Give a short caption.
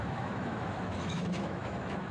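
Diesel amusement-park train rolling along its track, heard from an open-sided passenger car: a steady, loud rumble.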